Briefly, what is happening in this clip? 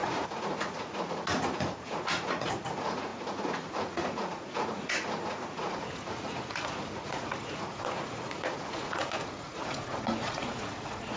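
Coconut milk with green curry paste simmering in a pot over a gas burner, a steady bubbling hiss, with a spatula stirring.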